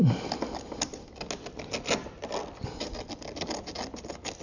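Sandpaper rubbing on a battery terminal to clean off corrosion: faint, irregular scratching strokes, with a brief falling squeak about a quarter second in.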